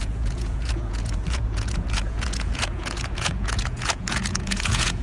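Wind buffeting the microphone as a steady low rumble, with a run of sharp clicks and rattles that grows denser through the middle and stops shortly before the end.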